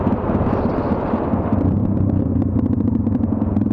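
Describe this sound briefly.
Pit bike's small single-cylinder four-stroke engine running under way.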